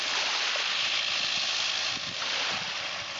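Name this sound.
waves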